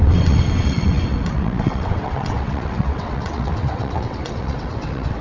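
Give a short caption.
W-class tram running along its tracks, a low rumble that fades steadily as it moves off.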